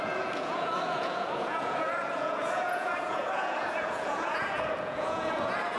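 Echoing sports-hall crowd noise: many voices talking and calling out at once, steady throughout.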